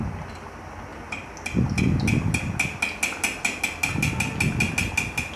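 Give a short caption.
Dal puri frying in hot soybean oil in an iron wok, with a few dull swells as a perforated steel skimmer works the oil.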